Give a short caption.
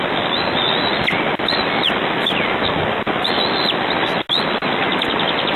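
White-tailed eagle chicks peeping as they beg while being fed.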